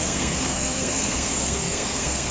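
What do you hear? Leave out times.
Davis Falls (Patale Chhango) in heavy monsoon flow: a loud, steady rush of falling water plunging into the gorge, unbroken throughout.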